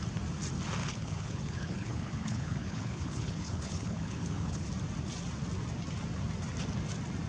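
Light, irregular crackling of dry leaves, as from footsteps on a leaf-littered ground, over a steady low outdoor rumble.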